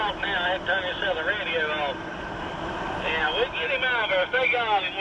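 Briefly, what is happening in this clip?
Low, steady road and engine noise inside a pickup truck cab.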